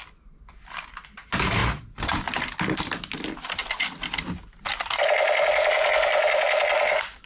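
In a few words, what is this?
toy gun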